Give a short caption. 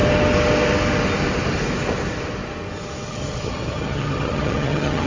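X'Trapolis electric train at a station platform.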